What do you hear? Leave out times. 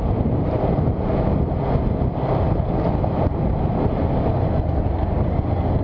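Motorcycle engine running steadily at cruising speed on a dirt road, heard from a camera mounted on the bike, with a constant low rumble and rush of noise.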